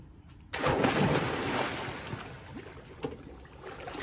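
A person jumping into a swimming pool: one big splash about a second in, then water sloshing and lapping as it settles.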